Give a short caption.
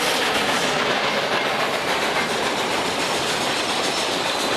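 Durango and Silverton narrow-gauge steam train running, its wheels clicking over the rail joints.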